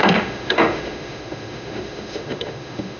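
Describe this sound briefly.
Irregular light metal clicks and taps of screws and an Allen wrench while the motor's four mounting screws are started loosely by hand.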